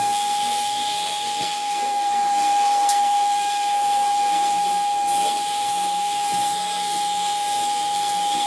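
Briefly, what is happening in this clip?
Milwaukee shop vacuum running steadily with a constant whine and rushing air, sucking loose debris and soot off the floor of a boiler's firebox through its hose.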